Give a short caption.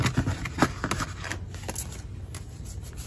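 Pokémon trading cards being handled and laid down on a tabletop.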